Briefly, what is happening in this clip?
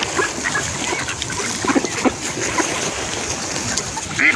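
Mallard ducks quacking softly and sporadically at close range.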